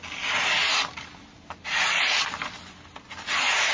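A plain-edge Mercer Culinary Genesis steak knife slicing through a held sheet of copier paper three times, each cut a short hiss under a second long. The factory edge cuts through cleanly: quite sharp.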